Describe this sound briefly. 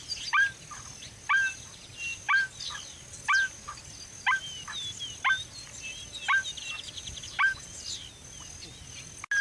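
Paint-billed crake calling.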